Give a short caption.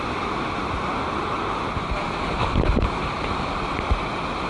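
Steady rush of a waterfall and its rocky stream pouring over boulders.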